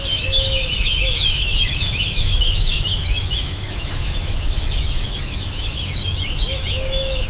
Via S. Francesco, Serra De Conti AN, Italia - bird soundscape
in the small street at the beginning of the stairs where there are no house and you can properly hear the sound from the wood.
(xy: Sony PCM-D100)
Serra De Conti AN, Italy, 26 May 2018